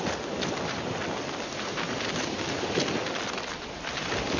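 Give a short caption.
Strong storm wind buffeting the camera microphone in repeated gusts, over the rush of heavy surf washing up the beach, with rain and spray spattering the camera.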